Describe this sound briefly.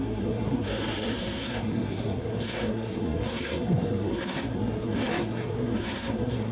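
Someone slurping thin ramen noodles: one longer slurp.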